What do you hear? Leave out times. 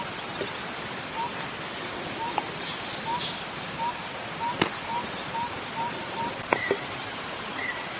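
Tropical forest ambience: insects buzzing steadily at a high pitch.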